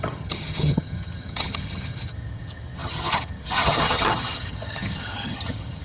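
Light kitchen handling sounds during food preparation at a camping gas stove: a few scattered clicks and knocks, with a short rustle and a sharp click about three and a half seconds in.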